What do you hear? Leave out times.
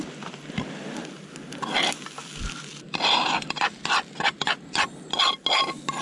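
Metal spoon scraping fried rice out of a frying pan and tapping it onto a plastic plate.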